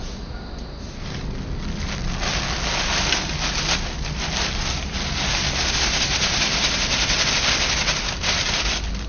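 Thin plastic bag crinkling and rustling as it is handled and pressed into a terracotta pot as a liner. It starts about two and a half seconds in and stops near the end.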